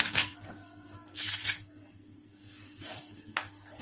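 Sheets of paper rustling in two short bursts in the first two seconds, then a couple of light ticks near the end, over a faint steady hum.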